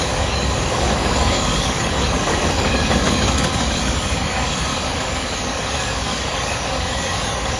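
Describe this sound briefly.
Freight train of covered hopper cars rolling past: a steady rumble and clatter of steel wheels on the rails, unbroken throughout.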